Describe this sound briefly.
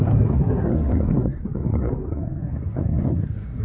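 Safari 4x4's engine running as it drives over wet, muddy ground, a steady low rumble with wind noise on the microphone at the open window.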